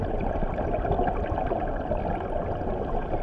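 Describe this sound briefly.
Underwater recording of a scuba dive: a steady rushing of moving water around the camera.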